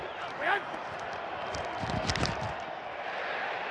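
Steady stadium crowd noise picked up on a football player's body microphone. There is a short grunt just under a second in, and a cluster of dull thuds near the middle as the player is in contact on the field.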